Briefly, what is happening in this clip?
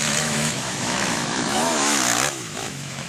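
Racing quad ATV engines revving hard as the quads accelerate up the track, the pitch rising and falling with throttle and gear changes.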